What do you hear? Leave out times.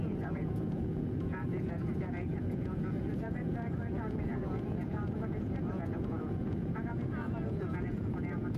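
Cabin noise of a jet airliner taxiing after landing: a loud, steady hum of the jet engines at taxi power, heard from a window seat beside the engine. Passengers' voices murmur underneath.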